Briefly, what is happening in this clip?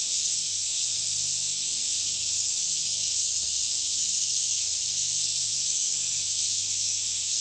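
A daytime chorus of many cicadas singing all around, a steady, unbroken high-pitched drone.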